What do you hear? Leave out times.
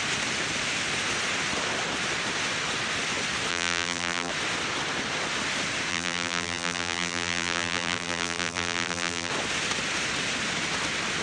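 Wind noise on the microphone.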